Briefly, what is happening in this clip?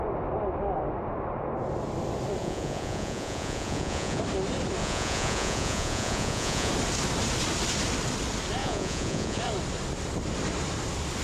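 Ocean surf breaking and washing over rocks, a steady heavy rush, with wind buffeting the microphone.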